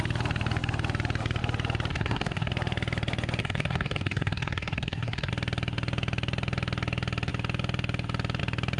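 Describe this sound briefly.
Snowmobile engines at a grass drag race.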